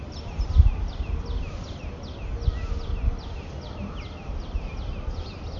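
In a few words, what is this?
field ambience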